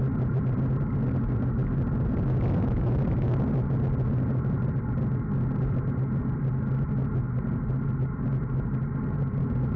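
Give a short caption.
Loud, steady wind rumble on the microphone of a camera mounted on a road bike riding at speed, mixed with the road noise of the bike's tyres on asphalt.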